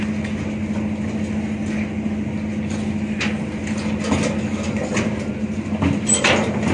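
Binding wire being twisted tight around steel rebar crossings: scattered light metallic clicks and scrapes, with a few sharper clicks about halfway and near the end, over a steady low hum.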